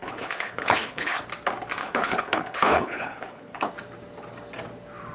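Clear plastic packaging being handled and pulled off a vinyl figure: a run of sharp crinkles and crackles over the first three seconds, then fewer and quieter ones.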